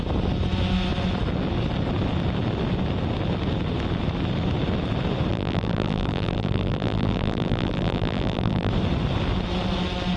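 Steady wind noise buffeting the microphone, a loud even rushing. A faint steady hum with evenly spaced overtones shows through briefly at the start and again near the end.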